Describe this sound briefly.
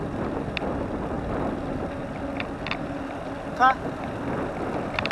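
Steady rush of wind on the microphone and tyre noise from a bicycle riding along a paved road.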